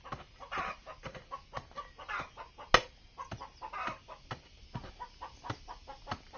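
Chickens clucking, mixed with many sharp, irregular knocks of a hoe chopping into soil and stone. The loudest knock falls about midway through.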